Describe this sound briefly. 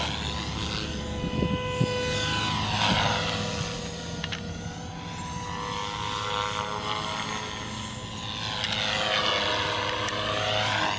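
Electric Gaui X3 radio-controlled helicopter flying overhead: a steady high whine from its motor and rotors. The tone sweeps up and down as it moves about the sky.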